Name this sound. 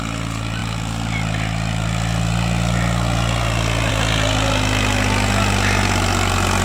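tractor engine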